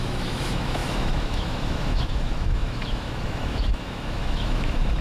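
Plastic Maxxfan roof vent being handled on a van's metal roof, with a few light knocks over a steady low outdoor rumble and a few short, faint bird chirps.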